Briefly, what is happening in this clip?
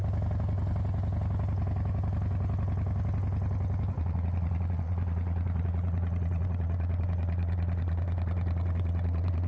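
2006 Harley-Davidson Dyna Wide Glide's fuel-injected Twin Cam 88 V-twin idling steadily through aftermarket Screaming Eagle mufflers.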